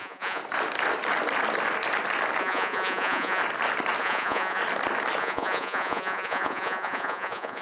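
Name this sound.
audience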